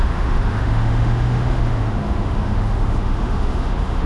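Steady low rumble of nearby road traffic, with a vehicle engine's low hum growing louder about a second in and easing off a second later.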